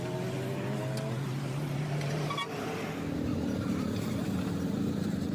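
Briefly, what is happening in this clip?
Road traffic passing close by.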